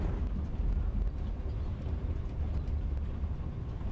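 Steady low rumble of an ED9M electric multiple unit running along the line, heard from inside the driver's cab.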